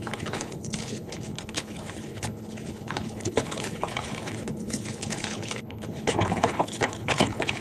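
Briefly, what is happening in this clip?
Hands crushing and crumbling blocks of gym chalk into powder: a dense run of crisp crunches and crackles.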